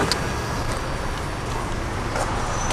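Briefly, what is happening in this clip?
Road traffic noise.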